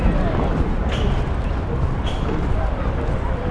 Soundwalk on Hastings lovely 'new' minimalist pier, inside the arcades and out onto the Pier itself. Recorded with a Marantz PMD661 with Lom Usi Pro mics. Mounted inside a backpack with mics poking through top with a 'dead kitten' style wind cover for stealth purposes.
Bank Holiday Weekend, 2019